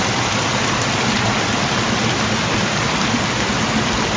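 Steady rush of water pouring into and flowing through a concrete trout raceway.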